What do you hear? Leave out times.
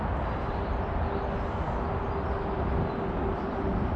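Steady rushing noise of a shallow, weedy stream flowing around an angler wading in it, with a deep rumble underneath.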